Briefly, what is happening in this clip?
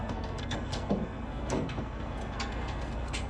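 Anchor chain clanking and the steel anchor knocking and scraping as they are hauled up over the bow roller of an aluminium boat. The boat's Detroit Diesel Series 60 engine runs steadily underneath.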